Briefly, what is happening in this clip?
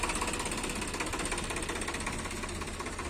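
A Sonalika DI 42 RX tractor's diesel engine running steadily.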